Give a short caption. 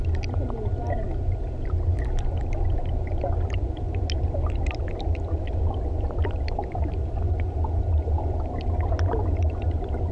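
River current heard underwater through a submerged camera.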